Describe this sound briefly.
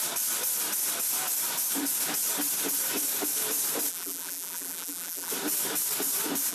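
SY-50B paper bag bottom gluing machine running.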